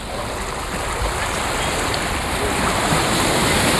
tuman, Keelung - Waves
Ocean waves crashing sound, Sony PCM D50